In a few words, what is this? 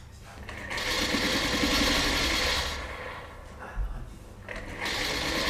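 sewing machine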